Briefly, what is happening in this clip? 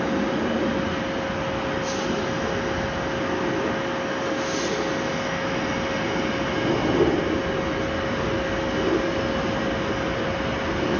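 Union Pacific diesel locomotives approaching slowly, their engines running with a swelling rumble under a steady high tone.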